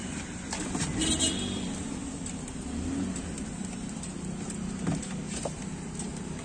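Street traffic running steadily, with a brief louder rush about one and a half seconds in and a few light taps and clinks of spice jars on the stall.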